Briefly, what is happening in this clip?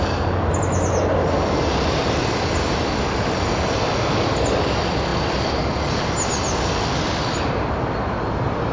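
Short, high bird chirps scattered over a steady outdoor noise.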